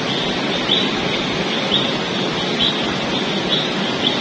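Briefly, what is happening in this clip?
Night forest ambience.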